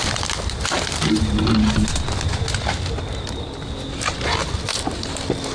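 Footsteps through dry undergrowth: leaves crunching and twigs snapping in irregular sharp clicks. A brief, low, steady-pitched sound comes about one and a half seconds in.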